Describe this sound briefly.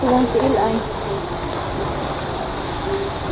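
Steady high-pitched chorus of insects chirring without a break, with faint distant voices under it.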